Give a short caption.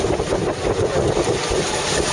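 Wind buffeting the microphone over a boat's outboard motor running steadily, with seawater washing against the hull.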